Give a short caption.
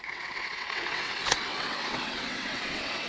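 A model railway train running on the track: steady whirring and rattling of the locomotive's electric motor and wheels on the rails.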